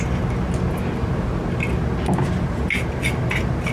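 Small clicks and light taps of hand tools and small camera parts being handled and set down, with a soft knock a little over two seconds in and a sharper click just after, over a low steady hum.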